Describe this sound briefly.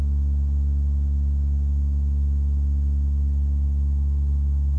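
Steady, loud drone of a De Havilland Dash 8-300's Pratt & Whitney PW123 turboprops and four-blade propellers heard inside the cabin near the propeller plane, a deep hum made of several low steady tones.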